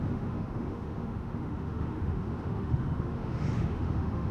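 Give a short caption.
Motorcycle riding along steadily, its engine running evenly under a continuous rush of riding noise, with no sudden changes.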